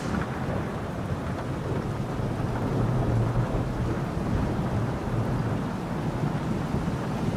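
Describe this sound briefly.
Steady rain falling, with low rolling thunder rumbling several times.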